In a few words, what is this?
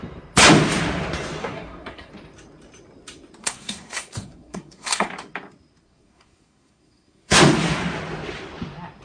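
rifle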